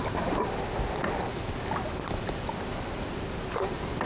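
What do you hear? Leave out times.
Inflatable boat being worked along the bank through overhanging branches.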